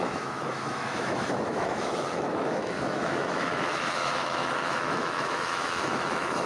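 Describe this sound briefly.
Christy 463 PC hovercraft running past, its caged thrust propeller and engines making a steady drone, with gusty wind buffeting the microphone.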